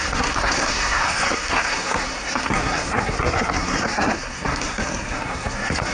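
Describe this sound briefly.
Mountain bike running fast down a dirt and gravel trail: tyre roar and constant rattling of the bike over roots and bumps, with wind rushing over the microphone.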